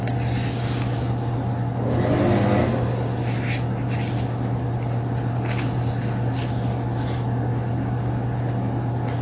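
Paper pages and tucked cards of a handmade journal being handled, in short scattered rustles and scrapes, over a steady low hum. A brief low pitched sound, the loudest moment, comes about two seconds in.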